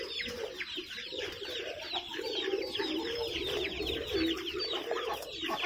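Caged birds at a poultry and pigeon stall calling all at once: a dense chorus of high, quick peeps, each falling in pitch, like young chicks, over lower calls from the pigeons and fowl.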